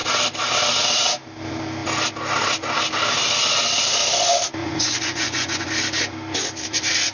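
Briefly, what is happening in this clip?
Homemade belt-driven wood lathe spinning a wooden plate, its motor running steadily underneath.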